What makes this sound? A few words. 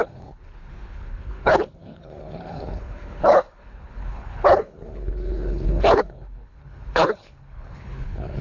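dog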